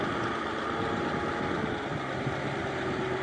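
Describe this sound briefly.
Kubota M6040SU tractor's diesel engine running steadily under load while it pulls a rear rotary tiller through a muddy paddy field.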